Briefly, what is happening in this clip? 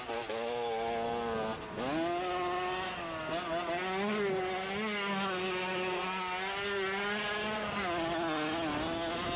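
Off-road motorcycle engine under riding load, its pitch climbing and falling over and over as the throttle is opened and closed.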